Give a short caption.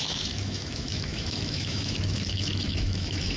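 Running water throughout. In the last part, water from a garden hose splashes onto a soaked blanket being trodden underfoot on a concrete slab.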